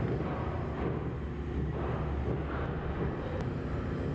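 Loud, steady low mechanical rumble.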